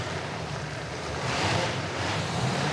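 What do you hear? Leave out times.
Many demolition derby cars' engines running and revving up and down together, with repeated bangs of metal as the cars ram each other.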